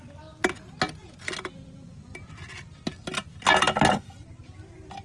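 A few light metallic clinks and knocks of steel suspension parts and tools being handled on concrete, with the loudest cluster about three and a half seconds in.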